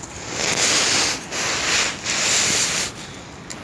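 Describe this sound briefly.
Two boxer dogs play-fighting over a toy: light scuffling and small clicks.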